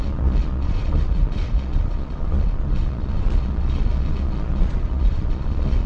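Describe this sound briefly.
2002 MCI D4500 diesel coach under way: a steady, loud low rumble of engine and road noise, with faint clicks and rattles over it.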